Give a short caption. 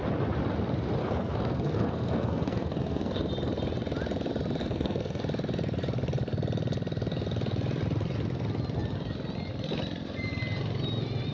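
Steady wind buffeting the microphone over engine and road noise from an open vehicle moving at speed.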